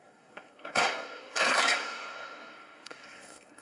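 Forklift LP tank swing-out bracket clanking back into position, with its propane cylinder on it. There is a sharp metal click about a second in, then a louder, longer metal clank half a second later that rings out briefly as the bracket locks in place.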